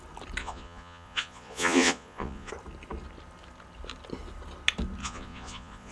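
Close-miked mouth sounds of eating beef bone marrow with ogbono soup and pounded yam: chewing with scattered sharp wet clicks, and a louder noisy burst about two seconds in.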